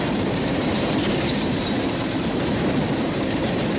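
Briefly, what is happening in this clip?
Union Pacific coal train's loaded open-top hopper cars rolling steadily past close by: a continuous rumble and clatter of steel wheels on the rail.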